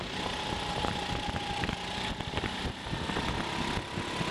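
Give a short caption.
Racing go-kart engine heard from on board the kart, running hard at speed. Its whine slowly climbs and falls as the kart speeds up and slows.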